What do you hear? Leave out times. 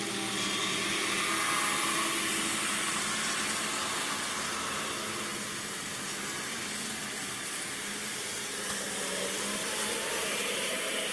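N-scale model trains running on the layout: a steady whir of small motors and wheels on track.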